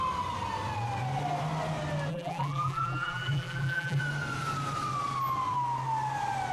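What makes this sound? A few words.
fire truck siren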